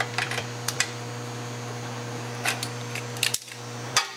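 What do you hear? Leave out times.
Steady electrical mains hum.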